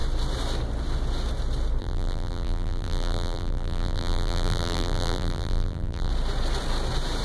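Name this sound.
rain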